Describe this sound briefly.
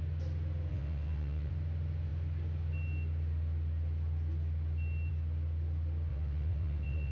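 A steady, loud low hum of running machinery, likely metro train equipment.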